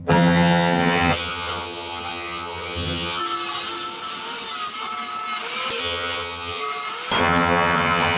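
Ridgid portable table saw starting up and ripping a one-by board lengthwise, the blade cutting under load for about six seconds. Near the end the cut ends and the saw keeps running with a slowly falling whine.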